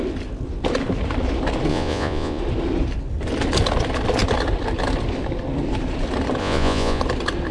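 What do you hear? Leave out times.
1994 Specialized Stumpjumper FSR mountain bike riding fast down a dirt trail: tyres rolling over dirt under a steady hum, with constant clattering from the chain slapping against the frame.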